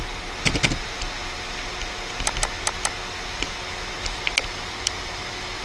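Computer mouse clicking: a dozen or so short, sharp clicks at irregular intervals, the loudest about four seconds in, over a faint steady hum.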